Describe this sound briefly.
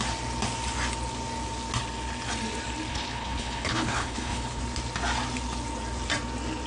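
Two ribeye steaks frying in hot oil and juices in a nonstick skillet.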